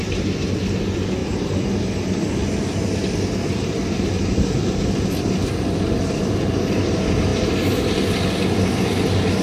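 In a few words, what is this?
combine harvester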